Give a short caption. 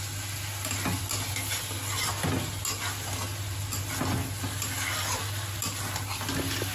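Chicken pieces sizzling in oil and masala in a metal kadai while a metal spatula stirs them, scraping and clicking against the pan.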